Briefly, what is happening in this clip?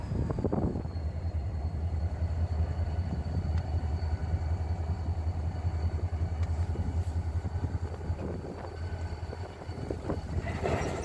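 Norfolk Southern six-axle diesel locomotive running under power as it pulls its freight train away: a deep, throbbing engine sound with a steady high whine.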